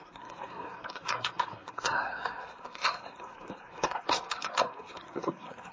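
Plastic blister packaging crackling and snapping as a clip-on car air freshener is worked out of it, a string of irregular sharp clicks that bunch up about four seconds in.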